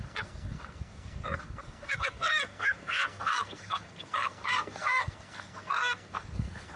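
Rooster carried upside down by its legs, squawking: a quick run of about ten short calls starting about one and a half seconds in, and one more loud call about five and a half seconds in.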